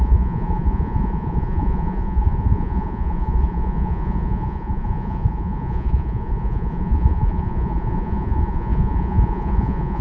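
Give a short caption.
Boeing 737 MAX 8's CFM LEAP-1B turbofan engines at taxi power, heard from inside the cabin: a steady high whine over a deep rumble, holding level with no spool-up.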